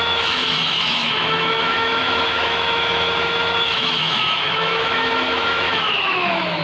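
Table saw running with a steady whine, its blade cutting through plywood on a crosscut sled in two hissing passes. Near the end the motor is switched off and its pitch falls as the blade spins down.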